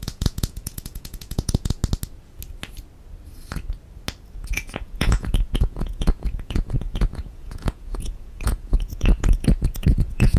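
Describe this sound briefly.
Long fingernails rapidly tapping and scratching on the metal mesh grille of a Blue Yeti microphone, right at the capsule, in a dense stream of fine clicks.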